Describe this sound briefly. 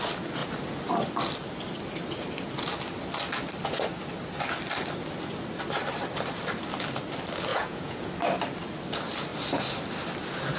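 Paper rustling and small taps and clicks as paper is glued onto a cardboard rain stick.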